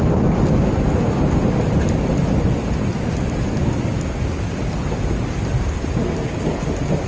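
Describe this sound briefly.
Thunderstorm.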